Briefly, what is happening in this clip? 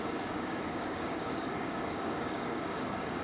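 Idling diesel engines running steadily, a low even rumble, with a few faint short ticks over it.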